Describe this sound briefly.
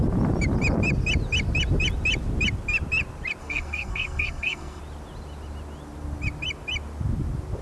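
Osprey calling.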